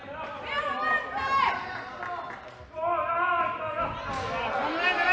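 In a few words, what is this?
shouting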